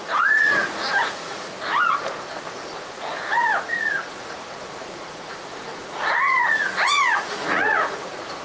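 Newborn kittens mewing: short, high-pitched cries, about eight in all, coming closer together near the end.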